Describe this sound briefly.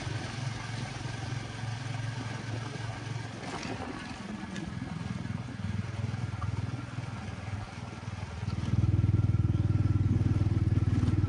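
Motorcycle engine running while riding over a gravel road, with the tyres crunching on the loose stones.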